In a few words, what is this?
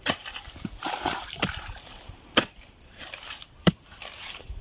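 spade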